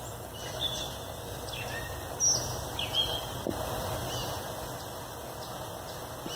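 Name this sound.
bird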